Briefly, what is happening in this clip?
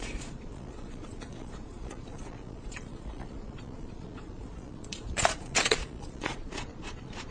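Close-up eating sounds.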